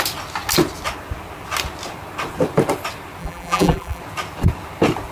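Irregular clicks and rustles of scooter wiring and a corrugated plastic wire loom being handled, with a sharper knock about four and a half seconds in.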